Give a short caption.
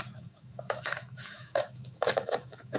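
A hard plastic juice cup with a lid and straw being handled and turned in the hands. Irregular plastic clicks, crackles and crinkles.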